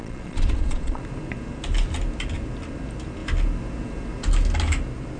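Typing on a computer keyboard in about four short bursts of keystrokes, each burst with a dull low knock under the clicks.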